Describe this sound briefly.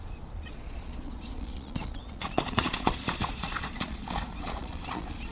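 A horse's hooves splashing through a shallow, muddy water jump, strike after strike.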